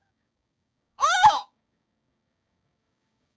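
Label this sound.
woman's voice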